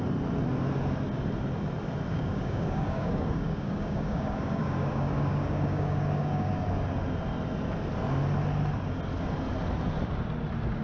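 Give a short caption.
Snowmobile engine running steadily as the machine is ridden along, a continuous drone whose pitch shifts a little now and then with the throttle.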